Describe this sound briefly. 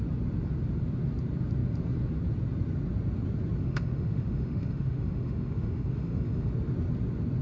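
Cabin noise of an Airbus A330 airliner on final approach: a steady, deep rumble of engines and airflow.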